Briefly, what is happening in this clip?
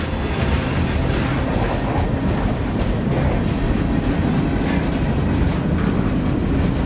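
CSX freight train's cars (covered hoppers, a gondola and tank cars) rolling past at close range: steel wheels clicking over the rail joints above a steady rumble of the cars.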